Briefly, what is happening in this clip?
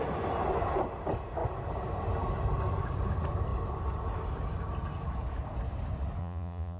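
WDM3A ALCO diesel locomotive and its two coaches passing close by, engine running loud and wheels clattering over the rail joints.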